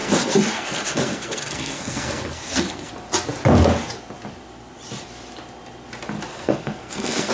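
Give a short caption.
Cardboard box and packing being handled: cardboard flaps and inserts scraping and sliding against each other in irregular rubs.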